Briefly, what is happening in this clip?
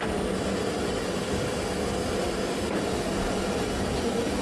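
Gas burner turned up to a high flame under a metal pan of kalla pacha being heated, a steady rushing noise.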